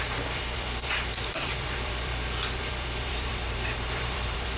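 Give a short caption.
Soap loaf being cut into bars on a wooden wire soap cutter: irregular short knocks and clacks as the loaf is slid along the board and the cutter comes down, over a steady low hum.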